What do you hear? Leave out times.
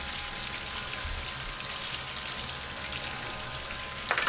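Starch-coated chicken pieces deep-frying in a wok of hot oil.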